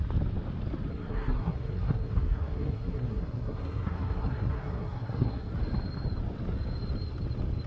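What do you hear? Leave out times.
KTM Duke 125 single-cylinder motorcycle ridden along a gravel track: a steady low rumble of engine and wind on the helmet camera's microphone, with rattling and crunching from the tyres and bike over loose stones.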